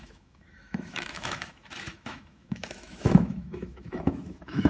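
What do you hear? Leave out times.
A plastic courier bag rustling and crinkling as a cardboard product box is pulled out of it and handled, in irregular bursts with several knocks of the box.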